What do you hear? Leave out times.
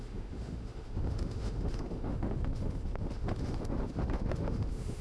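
Wind buffeting the microphone of a camera carried on a moving road bicycle, a loud, continuous low rumble.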